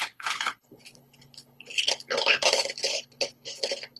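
Close-up crunching of hard, crouton-like tomato-flavoured snack pieces being chewed: a run of irregular, crisp crackles.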